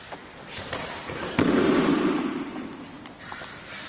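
Sharp slap and heavy thud of a body hitting the dojo mats about one and a half seconds in: an aikido breakfall (ukemi) as the partner is thrown during a kata. The low rumble of the mat fades over about a second.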